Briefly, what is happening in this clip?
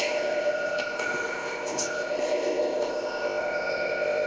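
Wurlitzer 1015 jukebox between records.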